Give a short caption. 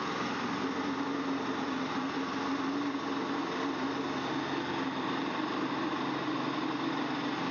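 The 13 hp diesel engine of a mini crawler air-blast sprayer running steadily under load, with the rush of its fan blasting spray mist.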